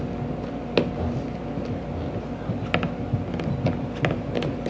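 A fingertip pressing and sliding along the tab of a plastic screen-protector install tray, giving a few faint, irregular sharp clicks and taps of plastic.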